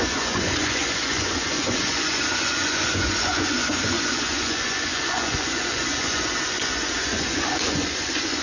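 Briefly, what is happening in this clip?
Brastemp BWK14 top-load washing machine filling: a steady hiss of water spraying into the drum, with scattered thuds and clicks as jeans are dropped in.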